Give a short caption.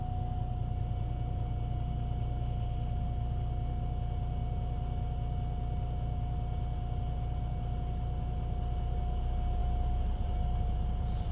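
VDL Citea LLE 120 city bus idling with a steady whine.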